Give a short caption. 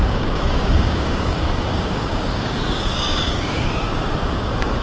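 Wind blowing over the microphone.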